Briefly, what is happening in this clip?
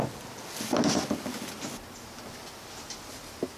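A few scattered knocks and scrapes from handling a sheet of quarter-inch plywood.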